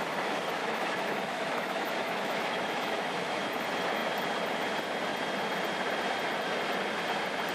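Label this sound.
ambient noise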